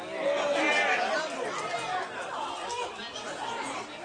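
Several voices shouting and calling out across a football pitch during live play, overlapping, loudest in the first second and a half.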